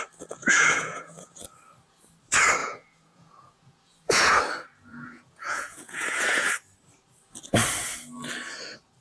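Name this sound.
breathing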